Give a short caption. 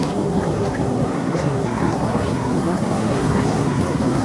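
Steady wind rumbling on the microphone, with scattered faint high chirps over it.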